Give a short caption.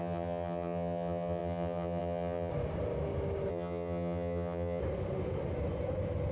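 Tokyo Metro 10000 series train running, heard from inside the passenger car: a steady rumble of wheels and motors with a strong tone that slowly falls in pitch. The sound grows gradually quieter, as when the train is slowing.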